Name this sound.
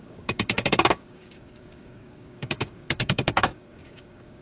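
power driver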